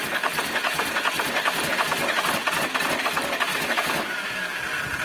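Cummins 6BT diesel engine turning over on its starter, a rapid, even mechanical chatter, with fluid spraying out of the engine. The chatter eases about three and a half seconds in.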